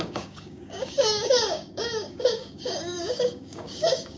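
A baby making a quick run of short, high-pitched vocal sounds, pitch bending up and down, beginning about a second in. A sharp knock sounds right at the start.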